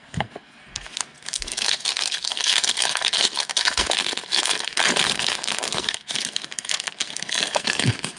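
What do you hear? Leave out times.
Trading-card pack wrapper being torn open and crinkled in the hands.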